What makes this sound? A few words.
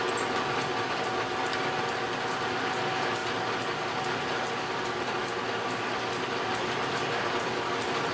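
metal lathe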